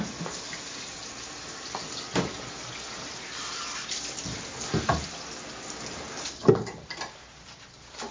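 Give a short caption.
Water spraying steadily from a hand-held hose sprayer onto a wet dog's coat in a grooming tub, with a few sharp knocks.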